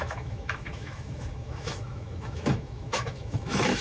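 A few light knocks and clicks of objects being handled and set down on a table, over a low steady hum. The sharpest come a little under three seconds in and near the end.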